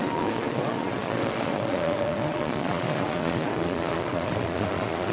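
Motorboat engine running steadily with water rushing and splashing past the hull, heard from aboard a Venetian water bus, with wind on the microphone. A thin engine whine rises slightly in pitch from about a second in.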